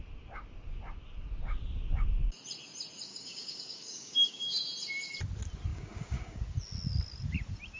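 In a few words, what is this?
birds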